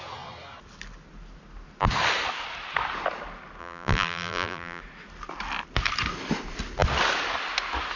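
Shotgun shots: two loud, close blasts about five seconds apart, each with a short echoing tail, and several fainter shots in between.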